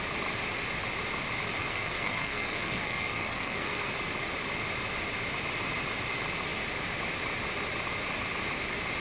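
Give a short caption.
SD1 Minisport ultralight aircraft's engine and airflow making a steady drone at constant power, with no change in pitch or loudness.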